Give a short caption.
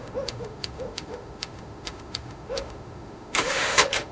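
Typewriter keys striking in an irregular run of sharp clacks, broken by a few longer rasping bursts.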